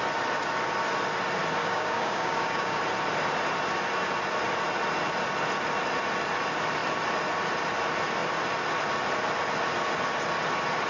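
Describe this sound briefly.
Colchester Master 2500 centre lathe running steadily while turning a shoulder on a bolt blank: a constant whine with a hiss of cutting.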